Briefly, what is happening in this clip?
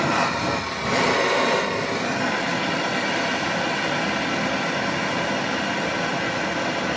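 Handheld gas blowtorch on a canister burning with a steady hiss as its flame heats a washing machine motor's shaft and pulley.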